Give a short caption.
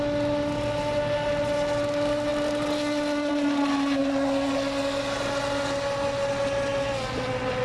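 The brushless electric motor of a Pro Boat Shockwave 26 RC speedboat running at speed with a steady high whine.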